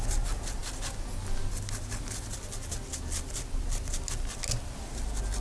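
A small brush stroked repeatedly through a spun dubbing loop of flashaboo and dubbing fibers on a fly in the vise: a run of quick, irregular scratchy brush strokes, one sharper stroke near the end.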